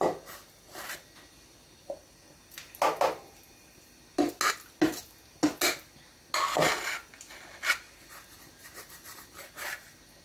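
Metal spoon scraping and clinking against a stainless steel mixing bowl while scooping soft dumpling dough, in irregular short strokes, the loudest scrape about six and a half seconds in.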